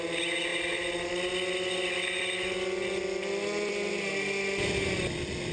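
Small electric motors driving an eBlimp's ducted-fan propellers, heard from a camera on board, humming steadily with a slight drift in pitch. From about five seconds in, a low rushing noise joins the hum.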